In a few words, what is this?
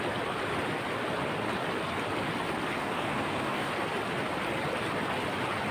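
stream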